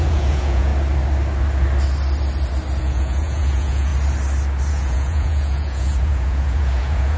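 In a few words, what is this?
spray paint can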